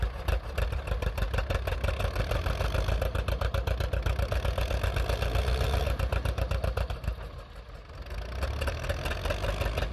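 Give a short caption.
Two tractor engines working hard against each other under load: a Farmall M's 4BT Cummins four-cylinder turbo diesel and a John Deere G's two-cylinder engine, the exhaust pulsing rapidly.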